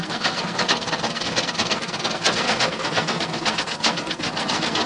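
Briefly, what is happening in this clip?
A foot-pumped hydraulic lift table being jacked up.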